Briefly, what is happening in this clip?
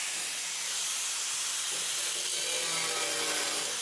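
Angle grinder with a cut-off wheel cutting through the hardened steel of an old sawmill blade: a steady, high-pitched grinding screech over the motor's whine, easing off briefly a few times as the wheel is lifted or repositioned.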